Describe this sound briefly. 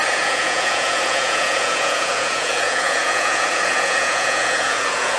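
Handheld hair dryer running steadily, blowing air onto wet acrylic paint on a canvas to spread it into a bloom. Its rushing sound shifts in tone a little now and then as it is moved over the canvas.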